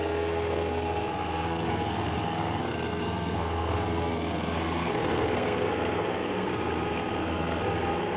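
Cessna 172SP's four-cylinder Lycoming engine and propeller running steadily in flight, heard from inside the cockpit as an even drone, with a slight change in tone about four and a half seconds in.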